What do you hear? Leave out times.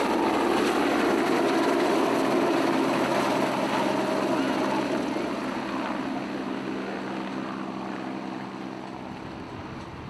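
Rescue helicopter's turbine engine and rotor blades running loud as it passes low overhead.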